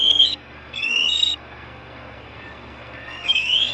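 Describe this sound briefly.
Young ospreys screaming on the nest: fast runs of shrill, rising whistled calls from several birds at once.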